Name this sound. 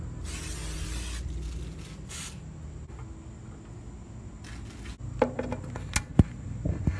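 cooking spray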